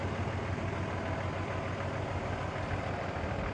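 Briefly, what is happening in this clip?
Cummins ISX 435 hp inline-six diesel of a 2007 International Eagle 9400i grain truck running as the truck drives off, a steady low engine note.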